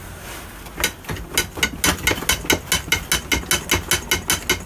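Ratchet clicking steadily at about five clicks a second, starting about a second in, as a stubborn fastener on an outboard motor is turned out during disassembly.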